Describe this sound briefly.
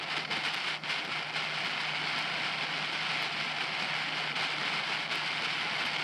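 Suzuki DF90 four-stroke outboard running steadily under way, its constant hum mixed with the rush of wind and water past the moving boat.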